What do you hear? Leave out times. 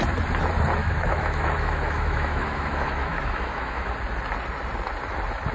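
Jeep Wrangler driving slowly along a rough dirt trail: a steady low engine and road rumble.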